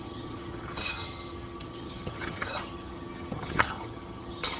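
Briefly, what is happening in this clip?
Silicone spatula stirring dry flour and sugar in a glass mixing bowl, with scattered sharp clinks as it knocks against the glass.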